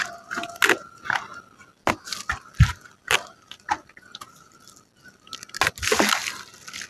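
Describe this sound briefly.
Crisp outer leaves being snapped and torn off a cabbage head by hand: scattered sharp cracks with short crunching, tearing runs.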